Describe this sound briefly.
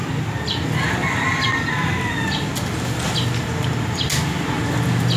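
Leaves rustling and stems ticking as leafy cuttings are handled and pushed into an arrangement around a palm frond.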